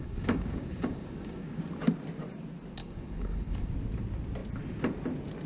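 A few short plastic clicks and knocks as the wiring connector of a dishwasher sensor is handled, the loudest about one and a half seconds in, over a low steady rumble.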